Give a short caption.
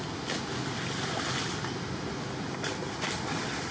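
Steady low outdoor rumble and hiss.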